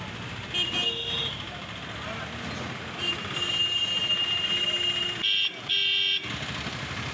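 Vehicle horns honking in street traffic: a short honk about half a second in, a longer held one, then two loud short blasts, over crowd chatter.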